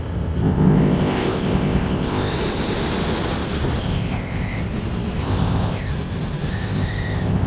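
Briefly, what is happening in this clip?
Heavy, steady rush of wind buffeting a GoPro MAX's microphones as a wingsuit flies at speed.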